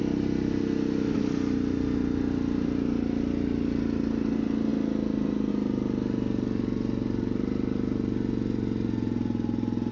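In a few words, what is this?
ATV engine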